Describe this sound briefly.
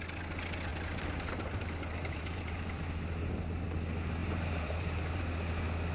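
Railway snow plow train running through snow: a steady low drone under a rush of noise.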